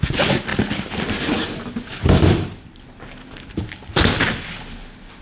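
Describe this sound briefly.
A cardboard shipping box being opened by hand: flaps and packing scraping and rustling in two spells.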